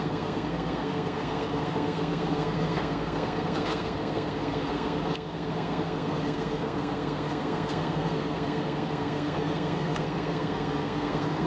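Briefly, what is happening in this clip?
A rotary impact crusher running steadily: a loud, continuous mechanical drone with a constant hum and occasional sharp clicks. Its conveyor is discharging crushed material.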